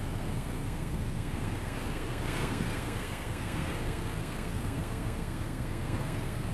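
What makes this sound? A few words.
wind and rain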